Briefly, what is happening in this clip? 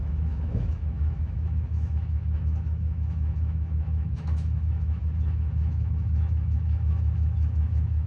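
Steady low rumble of a moving passenger train heard from inside the carriage.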